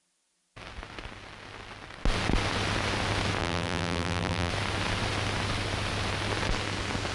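Hiss and crackle of an old optical film soundtrack, with a steady low hum underneath, coming in about half a second in after silence. Sharp pops stand out, a close pair about two seconds in and one more near the end.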